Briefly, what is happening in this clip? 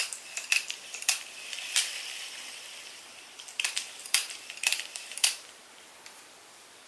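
Scattered light clicks and taps of small spinning-reel parts and hand tools being handled on a workbench, irregular and close together.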